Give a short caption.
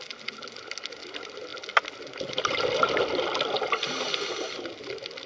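Underwater sound through a camera housing: a steady crackling hiss scattered with sharp clicks.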